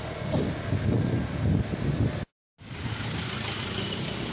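Traffic noise on a wet road, heard from a moving vehicle: a steady engine rumble with tyre and road hiss as trucks are passed close by. The sound cuts out completely for a moment about halfway through.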